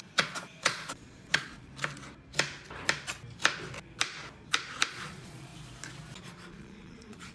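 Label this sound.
knife chopping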